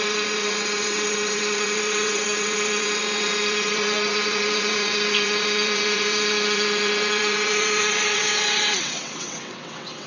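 Battery-powered bubble-blower toy's small electric motor running with a steady hum, then switching off and winding down about eight and a half seconds in.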